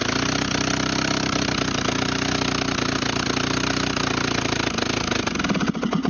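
Willys L-134 flathead four-cylinder engine, firing on cylinders one and four only, with the other two cylinders working as an air compressor. It picks up speed as it catches, then runs loud and steady under its governor with no exhaust pipe fitted. About five and a half seconds in it slows and stops.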